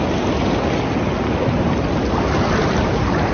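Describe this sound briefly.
Steady rush of surf on a beach.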